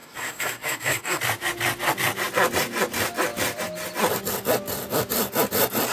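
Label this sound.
hand saw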